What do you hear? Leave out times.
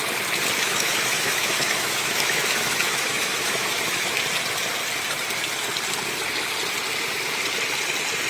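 Rainwater runoff cascading down a narrow rock channel.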